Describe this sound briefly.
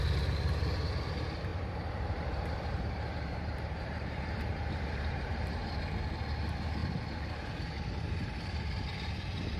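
Class 47 diesel locomotive's Sulzer V12 engine working hard as the locomotive pulls a train away under power, with a rising whine.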